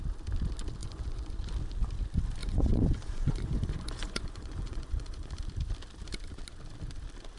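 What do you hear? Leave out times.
Mountain bike rolling down a grassy dirt trail, heard from a handlebar-mounted camera.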